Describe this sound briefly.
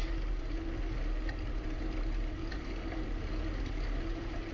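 Wind and road noise from a bicycle rolling along a paved trail, picked up by a camera mounted on the bike: a loud, steady low rumble with a steady hum running through it and a few faint ticks.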